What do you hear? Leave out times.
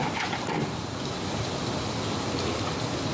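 Irregular clicks, taps and rattles of hands working a plastic Simplex horn strobe and its screws and wiring loose from its mounting.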